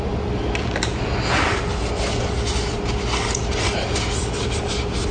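Paper tissue rustling and rubbing as it wipes a handheld refractometer, with small handling clicks, the scratchy rustles coming thicker in the second half. A faint steady hum runs underneath.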